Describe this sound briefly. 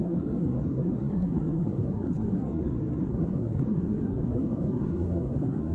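Steady low cabin drone of a Boeing 737-800 in flight: its CFM56 jet engines and the air rushing past the fuselage, heard from inside the cabin.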